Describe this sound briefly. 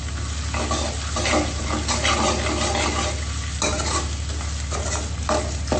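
Metal ladle stirring sliced onions frying in a metal kadai, with irregular clinks and scrapes against the pan over a light sizzle.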